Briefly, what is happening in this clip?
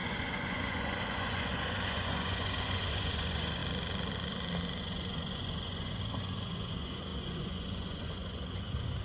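Regner Class A Climax live-steam garden-railway locomotive and its log train running along the track: a steady hiss with rolling wheel rumble.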